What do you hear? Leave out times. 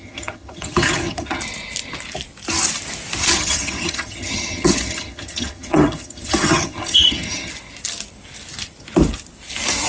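Metal spoon stirring flour and water into a stiff dough in a stainless steel bowl: a crumbly, rustling scrape with scattered sharp clinks of the spoon against the bowl.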